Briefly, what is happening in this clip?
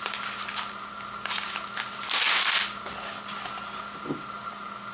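Paper instant-oatmeal packets rustling and crinkling as they are handled, in several bursts.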